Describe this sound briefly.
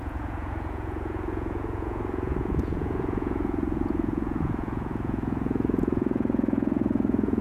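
AH-64D Apache attack helicopter flying past overhead: the rapid, even chop of its four-blade main rotor over the turbine and rotor noise.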